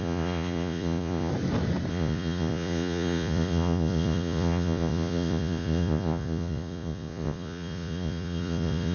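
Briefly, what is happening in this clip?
Motorcycle engine running under way in traffic, with wind on the microphone.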